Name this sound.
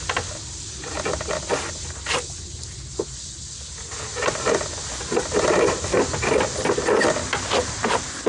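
chisel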